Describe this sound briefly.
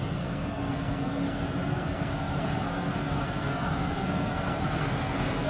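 Tractor engine running steadily: a continuous low rumble with a held hum.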